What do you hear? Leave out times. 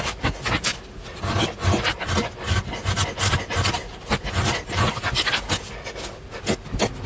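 Utility knife blade drawn through thin cardboard in many short, uneven scraping strokes, faint.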